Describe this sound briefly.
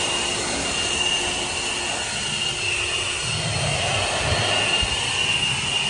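Two EGO cordless electric blowers running steadily, a rush of air with a constant high whine, blowing water off a car's body. A few low gusts of air break through.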